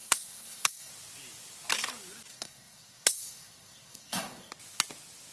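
Hard shells of large mud crab claws being struck and cracked open on a wooden chopping block: about half a dozen sharp knocks, with a few longer crunching sounds as the shell breaks.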